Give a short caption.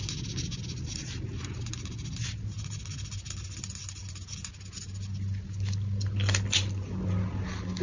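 Felt-tip art marker rubbing across paper in continuous colouring strokes, a soft scratchy sound over a low rumble.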